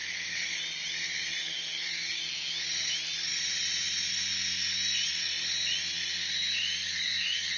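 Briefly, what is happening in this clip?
Radio-controlled model helicopter in flight: a high, drill-like whine over a steady lower rotor hum.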